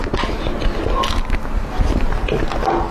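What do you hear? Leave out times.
Close-miked eating of soft chocolate cake: wet mouth smacks and chewing.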